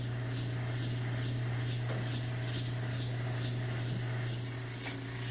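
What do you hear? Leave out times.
Motor-driven petting arm of a home-built cat-petting machine running: a steady low hum with a quick, even ticking from its mechanism and a few separate clicks.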